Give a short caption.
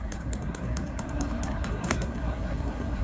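Coarse holographic glitter shaken out of a small plastic jar and pattering onto an adhesive-coated wooden board.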